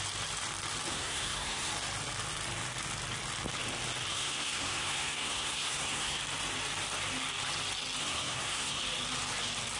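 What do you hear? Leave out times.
Aval kesari (sweetened beaten rice) sizzling steadily in ghee in a nonstick pan as it is stirred with a wooden spatula.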